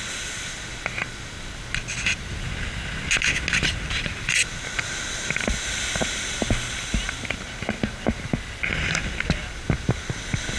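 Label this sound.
ferry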